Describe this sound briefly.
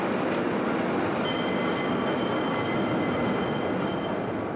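San Francisco cable cars running on their track with a steady rumbling noise.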